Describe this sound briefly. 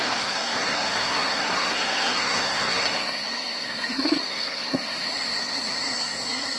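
Rainforest insects droning.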